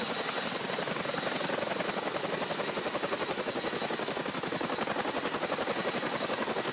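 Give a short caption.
CH-47 Chinook tandem-rotor helicopter hovering over a sling load, its twin rotors and turboshaft engines running with a steady heavy rotor noise.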